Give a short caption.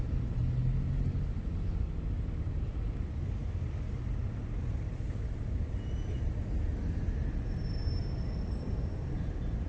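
Steady low road-and-traffic rumble heard from the open bed of a moving pickup truck, with city vehicles passing.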